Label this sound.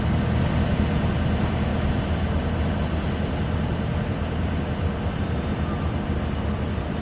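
hum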